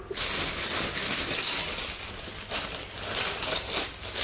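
Handling noises of tools being picked up and looked over: a handful of separate scrapes and rustles, the loudest about one and a half seconds in, recorded binaurally.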